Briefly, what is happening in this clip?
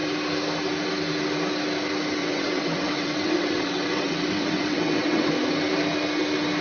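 Metal lathe running, with the cutting tool turning down a steel shaft: a steady machine hum with a hiss of cutting.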